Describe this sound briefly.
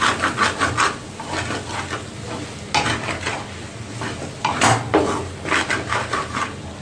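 Black spatula stirring and scraping vegetable samosa filling around a metal frying pan in uneven clusters of strokes, with the filling frying in the pan.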